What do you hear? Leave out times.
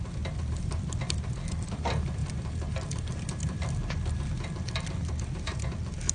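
Logs burning in a wood fireplace: a steady low rumble with a dozen or so sharp crackles and pops scattered through it.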